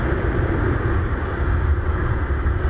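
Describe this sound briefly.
Sodi racing kart's engine running hard on track, its pitch rising and falling as it accelerates out of corners and eases into them, over a steady low rumble.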